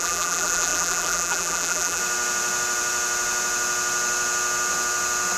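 Steady electrical mains hum with a high hiss. Near the end there is one short knock as a drinking glass is set down on the table.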